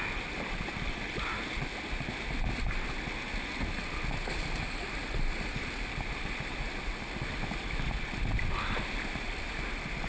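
Rushing whitewater around a kayak running a river rapid, with paddle splashes and a few louder low thumps about 2.5, 5.5 and 8.5 seconds in.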